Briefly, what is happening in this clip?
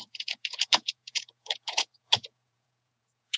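Typing on a computer keyboard: irregular runs of quick keystrokes broken by short pauses, fairly faint.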